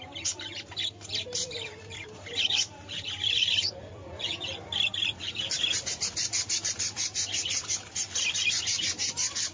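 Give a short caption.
Budgerigars chattering: a fast twitter of rapid clicks and chirps in long runs, broken by short lulls.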